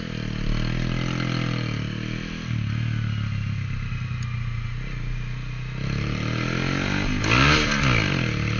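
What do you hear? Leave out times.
Motorcycle engine running as the bike pulls away and rides.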